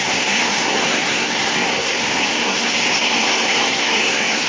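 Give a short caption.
Steady rushing noise throughout.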